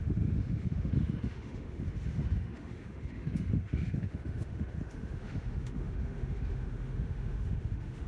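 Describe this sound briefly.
Cabin sound of a Toyota Prado crawling along a rough dirt track in low-range first gear: a steady low rumble of engine and tyres, with scattered clicks and knocks, and a few brief lulls.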